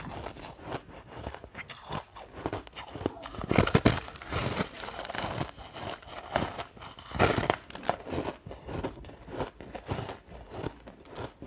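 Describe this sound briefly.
Close-miked crunching and chewing of a frosty block of ice.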